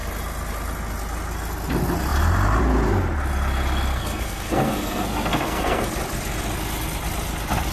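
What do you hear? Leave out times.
John Deere 410C backhoe loader's four-cylinder diesel engine running, revving up several times.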